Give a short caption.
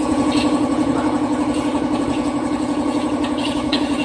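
A motor running steadily with an even, unchanging hum, with a few light clicks over it.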